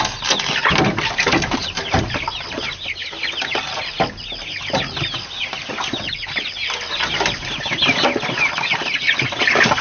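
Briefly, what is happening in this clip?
Chickens clucking and calling continuously, with occasional sharp knocks.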